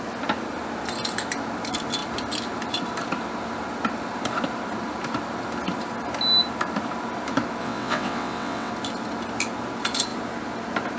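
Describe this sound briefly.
Light scattered clicks and taps of kitchen utensils and dishes being handled over a steady hum.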